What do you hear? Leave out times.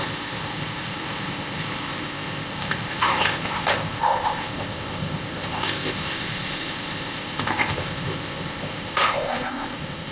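Chicken and vegetables sizzling in a stainless steel pan, with a spatula knocking and scraping against the pan several times as the broccoli, cauliflower and carrots are stirred in. A steady low hum runs underneath.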